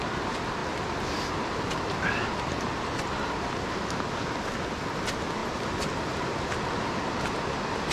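Youghiogheny River rapids rushing steadily, with a few light clicks of footsteps on the rocky trail.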